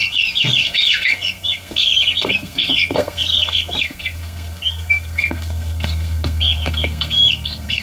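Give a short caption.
Young chicks peeping steadily in a brooder, a dense run of short, falling chirps.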